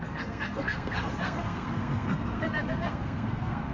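Indistinct chatter of people, with a quick run of short, high bird calls in the first second and a half and a few more near three seconds.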